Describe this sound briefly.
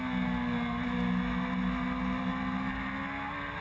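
Suzuki GSX-R 1000's inline-four engine at race pace on track, its pitch repeatedly climbing and falling as the rider accelerates, brakes and changes gear.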